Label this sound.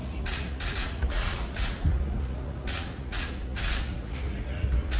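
camera shutter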